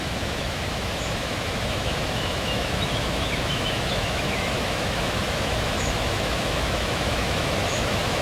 Mont-Saint-Guibert, Belgique - Alone with the big tree
Spring time, hot weather, a lot of wind in the leaves and alone with the big lime-tree.
Mont-Saint-Guibert, Belgium, 26 May 2017